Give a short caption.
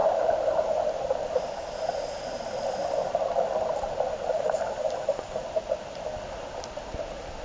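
Muffled underwater water noise picked up by a submerged camera.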